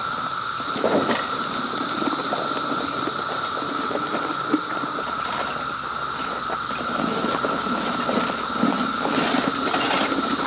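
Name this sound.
tractor engine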